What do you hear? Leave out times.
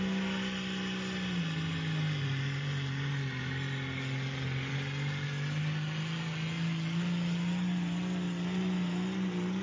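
A competition pulling tractor's diesel engine running hard under full load as it drags the weight sled.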